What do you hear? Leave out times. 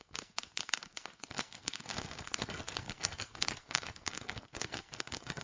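A Doritos snack bag of metallized plastic film crinkled and squeezed by hand close to the microphone: a continuous run of dense crackles.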